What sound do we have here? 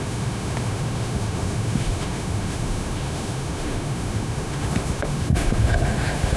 rainy night and cars
Rainy night in Belgium with a car passing by. Minor parasite sounds
raining, rain, raindrops, car, night